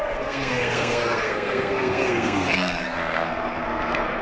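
A racing motorcycle passes at speed on the circuit's straight, its engine note falling in pitch as it goes by.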